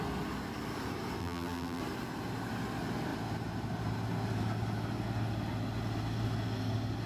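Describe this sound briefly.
Heavy diesel dump truck with tandem rear axles driving past close by and pulling away: a loud, steady engine and tyre noise.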